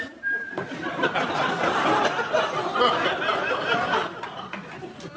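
Someone whistling a tune in held notes at the start and again near the end, with studio audience laughter swelling in between.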